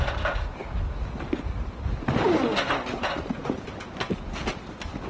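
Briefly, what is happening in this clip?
Backyard wrestling scuffle: a string of sharp hits and thuds of bodies, with yells and cries from the people fighting.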